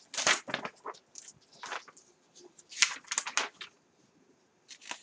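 Irregular rustling and crinkling of craft-supply packaging being handled, in short bursts about a second apart.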